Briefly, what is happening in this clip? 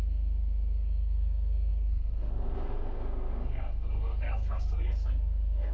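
Steady, loud low rumble of a Nordhavn N51 trawler's diesel engine running, as heard inside the pilothouse, with a few brief indistinct voices.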